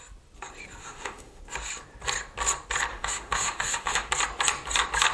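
Moderator being screwed by hand onto the threaded muzzle of a Cometa Orion bullpup air rifle: a run of short scratchy rasps as the threads turn. They are faint at first, then come about three or four a second and grow louder from about halfway.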